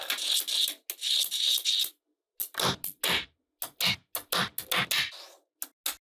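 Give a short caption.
Small magnetic balls clicking and snapping together as strips of them are pressed onto a slab of balls.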